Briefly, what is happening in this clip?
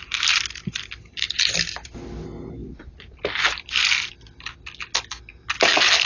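Hands handling small plastic novelty containers: scattered clicks and taps.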